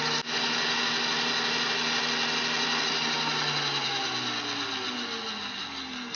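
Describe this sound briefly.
Electric stand mixer with a wire whisk attachment running, whipping egg whites and lemon juice in a glass bowl into a meringue.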